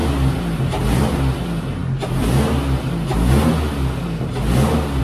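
2006 Subaru Impreza's 2.5-litre single-cam flat-four running loud through a leaky exhaust on its first run after an engine rebuild, its speed rising and falling several times as it is revved.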